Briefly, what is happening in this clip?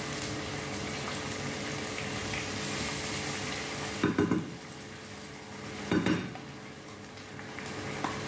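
Chicken frying in a pan, sizzling steadily, as yogurt is spooned in.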